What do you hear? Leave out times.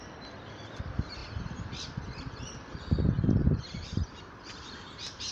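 Birds chirping in short, scattered calls over a steady background hiss.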